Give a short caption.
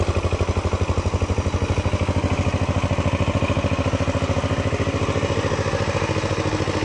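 Single-cylinder diesel engine of a two-wheel walking tractor running steadily under load in a flooded rice paddy, with an even, rapid beat of firing strokes.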